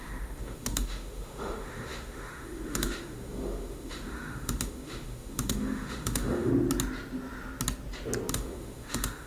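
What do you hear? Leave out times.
Computer keyboard typing: separate keystrokes, irregularly spaced.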